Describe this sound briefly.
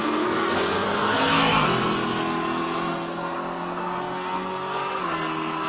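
Two drag-racing pickup trucks, one a Ford Lightning, launching and accelerating hard down the strip.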